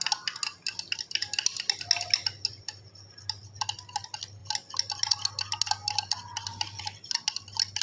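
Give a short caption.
Glass stirring rod clinking quickly and repeatedly against the inside of a glass beaker as milk is stirred.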